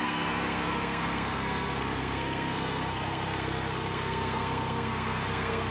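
Vehicle engine running steadily at low speed, heard from inside the vehicle, its pitch level throughout.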